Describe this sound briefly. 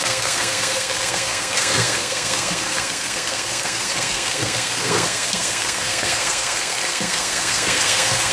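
Lamb pieces and spice powder sizzling in a non-stick pot while a spatula stirs them, with scraping and light knocks against the pot.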